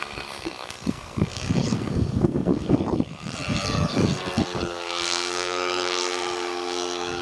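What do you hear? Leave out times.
Engine of a U Can Do 3D .46 radio-controlled model airplane flying overhead, its pitch wavering up and down.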